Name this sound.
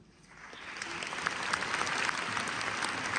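applause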